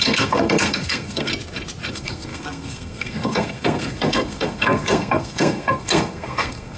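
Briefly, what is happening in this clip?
Metal clinks and knocks as a front brake caliper bracket and its bolts are handled and fitted over a brake rotor.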